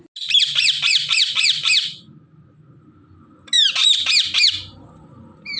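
Indian ringneck parakeets screeching: a fast run of about seven harsh calls at roughly four a second, a pause, then a shorter run of four or five, and one short call near the end.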